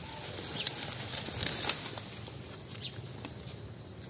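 Handling noise from a wire-mesh cage rat trap being pulled out of the grass: leaves and stems rustling, with a few short sharp clicks in the first two seconds.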